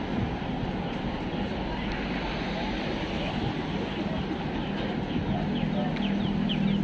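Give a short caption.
Busy city street ambience: traffic and passers-by talking.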